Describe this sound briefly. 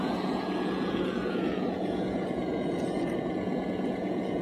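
Scale CAT RC hydraulic excavator running steadily. Its whine glides up in pitch, holds and drops back several times as the boom, stick and bucket move through the dirt.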